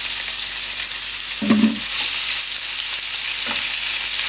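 Thin-sliced beef and garlic sizzling in hot olive oil in a frying pan, stirred with a utensil. A brief thump about one and a half seconds in.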